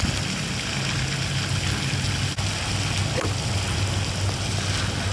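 A gap wedge strikes a golf ball once in a knockdown approach shot, a sharp crack about three seconds in, over a steady low hum.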